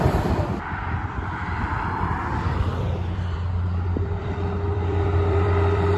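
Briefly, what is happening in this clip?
Highway traffic passing.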